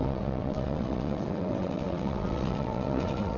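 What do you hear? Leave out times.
Mercedes-Benz O530G Citaro articulated bus heard from the passenger cabin while under way: a steady engine and drivetrain rumble with whines that slowly rise and fall in pitch as the bus changes speed. Now and then a knock or rattle.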